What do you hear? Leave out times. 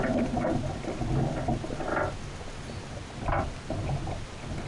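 Underwater ambience picked up by a submerged camera.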